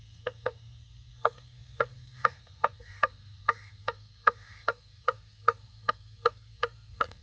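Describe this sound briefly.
Kitchen knife slicing onion and cucumber on a wooden chopping board: sharp knocks of the blade on the board.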